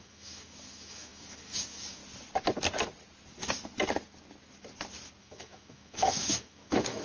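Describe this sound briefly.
Domestic electric sewing machine stitching quilt fabric.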